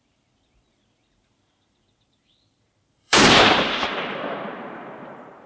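A single rifle shot from a Springfield Armory Model 2020 bolt-action rifle, very loud, about three seconds in, its echo rolling away and fading over about three seconds.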